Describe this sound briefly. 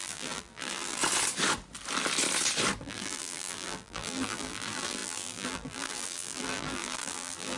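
Slime being squeezed and kneaded by hand, giving dense rapid clicks and pops.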